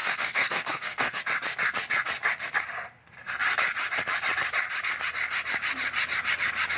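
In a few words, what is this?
sandpaper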